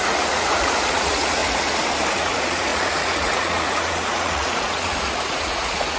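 Shallow creek running steadily over rocks, its water rushing and splashing through a low riffle of stones.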